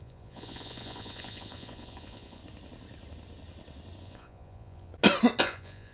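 Two sharp clicks, then a steady hissing, crackling draw of about four seconds as someone takes a hit of smoke, then three harsh coughs near the end.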